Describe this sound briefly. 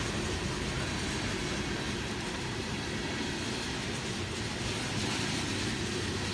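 Florida East Coast Railway freight train's hopper and tank cars rolling past: a steady rumble of steel wheels on rail.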